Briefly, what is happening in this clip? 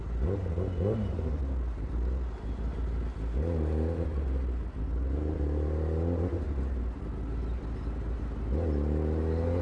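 Kawasaki ZX-10R's inline-four engine being ridden through traffic.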